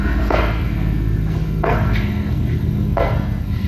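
Feet landing on a rubber-matted gym floor during squat jumps: three thuds about a second and a half apart.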